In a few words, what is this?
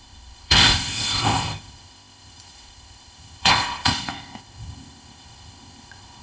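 pot and plate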